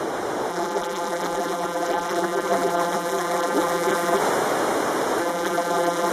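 Distant jet airliner on approach: a steady rushing hiss of engine noise that slowly grows louder as the aircraft comes closer.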